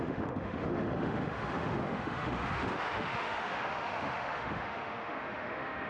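Wind buffeting the microphone over passing road traffic. In the second half, the rushing jet noise of an Airbus A220-300 on final approach builds.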